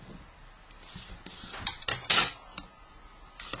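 A pencil drawing along a plastic set square on paper, followed by a few clicks and one sharp tap a little over two seconds in as the set square is shifted and set down on the drawing board.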